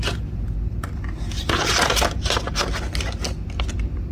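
Paper banknotes being handled and counted: crisp rustling and flicking of bills, in a run of short flicks that is thickest and loudest about two seconds in.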